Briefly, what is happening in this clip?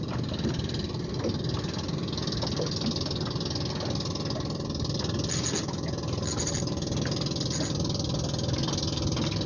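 Small boat's motor running steadily at low speed, a constant low hum.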